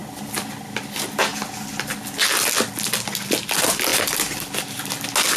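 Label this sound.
plastic wrap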